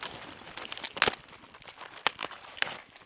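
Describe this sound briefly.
Snow crunching in irregular bursts as it is handled, with a dozen or so sharp clicks and knocks.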